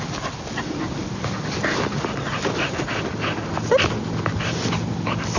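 Mostly quiet, with a few faint short whines from a Finnish Lapphund, the clearest a brief rising whine about four seconds in.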